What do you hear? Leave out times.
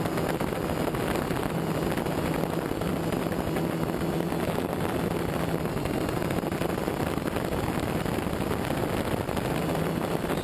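An FPV drone's electric motors and propellers buzzing in flight, recorded on board: a steady hum over a dense rush of air, its pitch shifting slightly with the throttle.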